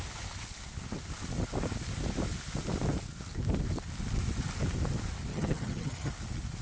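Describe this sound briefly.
Wind buffeting the microphone of a skier moving downhill: a loud, uneven low rumble, over the hiss of skis sliding on packed snow.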